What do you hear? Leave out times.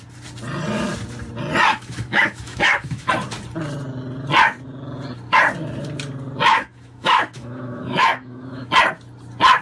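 American Staffordshire bully puppies play-fighting.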